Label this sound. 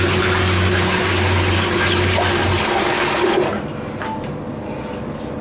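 water tap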